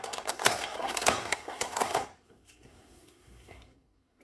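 Clear plastic blister tray crackling and clicking as a clear plastic display stand is pried out of it, stopping a little over two seconds in.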